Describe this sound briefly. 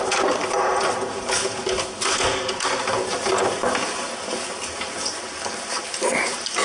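A key being worked in a door lock: irregular metallic clicks, rattles and knocks as the door is unlocked.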